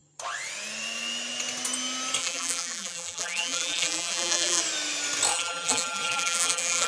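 Electric hand mixer whipping cream in a glass bowl. The motor switches on suddenly under half a second in and its whine rises as it comes up to speed. It dips briefly near the middle, rises again and runs on steadily, with occasional clicks of the beaters against the bowl.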